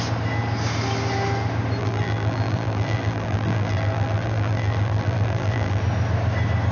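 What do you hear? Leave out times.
Amtrak Amfleet passenger coaches rolling past at close range, a steady rumble with fast wheel clatter. The lead GE B32-8WH locomotive's K5LA air horn sounds from up ahead.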